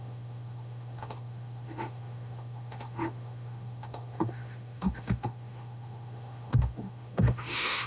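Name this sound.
computer keyboard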